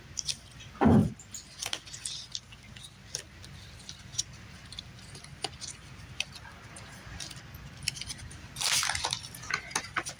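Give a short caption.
Paper and cellophane rustling and crinkling as hands handle die-cut stickers, paper ephemera and a clear plastic sleeve.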